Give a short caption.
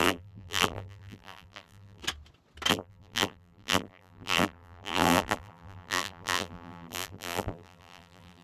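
Cordless drill boring a row of holes into a wooden board: many short bursts of the bit cutting in, one after another.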